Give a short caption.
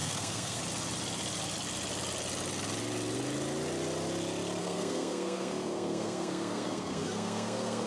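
Lifted mud trucks on tractor tires running through a mud pit, their engines revving up and dropping back again and again over a steady hiss of slung mud and water.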